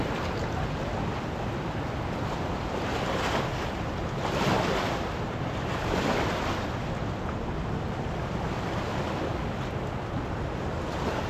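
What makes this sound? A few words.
river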